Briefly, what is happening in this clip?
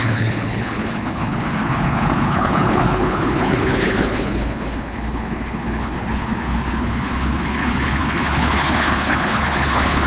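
A line of tractors driving past one after another, their engines running and tyres on the tarmac.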